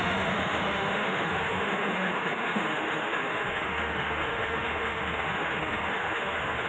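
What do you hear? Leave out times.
Massey Ferguson tractor's diesel engine working hard under load, straining to drag a heaped sand trolley through soft sand.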